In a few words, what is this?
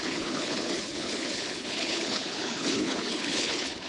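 wind and snow sliding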